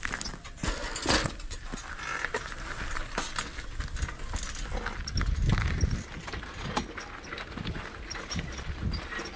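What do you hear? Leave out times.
A bicycle being ridden on a rough road, its wire front basket and frame giving irregular rattles and knocks.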